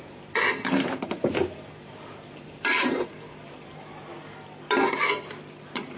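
A serving spoon scraping and knocking against the side of an aluminium pot in short bouts of clatter as cooked white rice is fluffed.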